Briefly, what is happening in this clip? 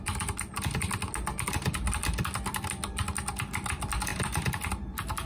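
Fast typing on a mechanical keyboard.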